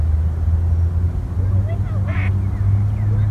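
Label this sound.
duck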